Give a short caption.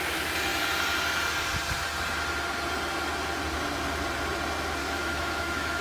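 Small induction heater running steadily while melting bronze in a graphite crucible: a constant high-pitched electrical whine over a steady fan-like hiss and a low hum.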